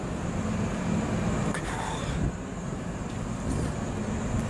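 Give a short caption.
Steady city traffic noise, with wind rumbling on the microphone.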